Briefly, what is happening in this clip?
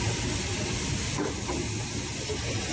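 Pre-rinse spray nozzle hissing steadily as it sprays water against the stainless steel wash tank of a commercial dish machine.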